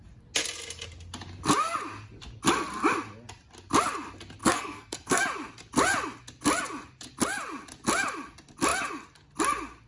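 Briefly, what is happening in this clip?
Pneumatic ratchet run in short repeated bursts, about fifteen in a row, each spinning up and back down in pitch, as it backs the bolts out of a GM 4L60E transmission's valve body.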